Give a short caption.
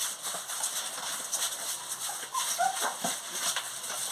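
Young puppies giving short, high-pitched whimpering cries scattered through, the loudest a few sharp yelps, over a constant patter of small scratches and scuffles as they scramble about on cardboard.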